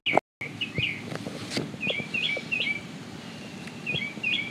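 A bird chirping outside in short, quick down-slurred notes, mostly in runs of three repeated every second or two. The sound drops out completely for a moment near the start.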